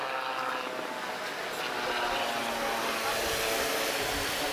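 AutoGyro MTOsport autogyro in flight, its pusher-propeller engine giving a steady drone that grows slightly louder.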